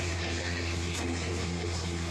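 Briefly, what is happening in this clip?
Crawler bulldozer's diesel engine running steadily with a deep, even hum, and a few brief high squeals now and then.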